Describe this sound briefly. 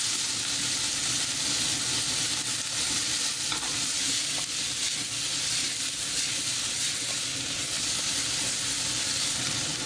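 Oil and garlic sizzling in a nonstick wok on a gas stove, with a few clicks early on as food goes in and the sizzle building.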